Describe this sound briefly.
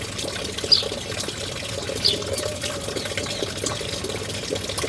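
Steady running water.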